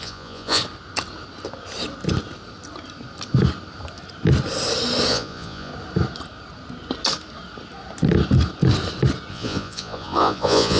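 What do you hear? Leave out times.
A person chewing and eating fish and bamboo shoots, with irregular, scattered mouth smacks and clicks.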